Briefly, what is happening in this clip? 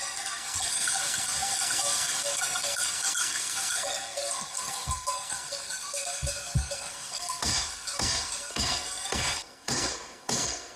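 Hammer driving nails into wooden framing.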